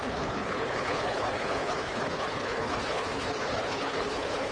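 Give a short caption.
Pack of street stock race cars running at racing speed on a dirt oval. Their engines blend into one steady, loud drone.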